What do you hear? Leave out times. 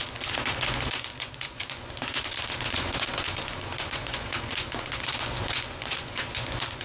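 Wood logs burning on a fireplace grate, crackling with a dense, irregular run of sharp pops and snaps, some louder than the rest.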